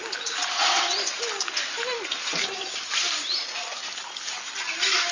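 Dogs eating rice from a metal tray: a run of wet smacking and lapping clicks, loudest about half a second in. A faint voice is heard in the background.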